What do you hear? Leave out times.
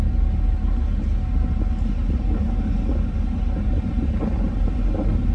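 Steady low rumble of a car ferry's engines under way, heard on deck.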